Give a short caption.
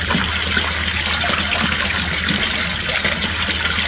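Water pouring steadily over the edge of a garden fountain basin and splashing below.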